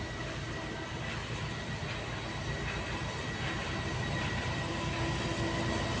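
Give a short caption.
Voith Maxima 40CC diesel-hydraulic locomotive pulling away with a heavy train of open coal wagons.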